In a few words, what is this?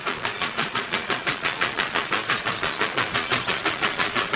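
steam locomotive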